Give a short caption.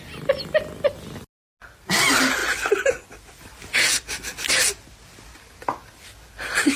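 A person laughing in several short fits of rapid, repeated 'ha-ha' pulses, with a few sharp clicks and taps between them.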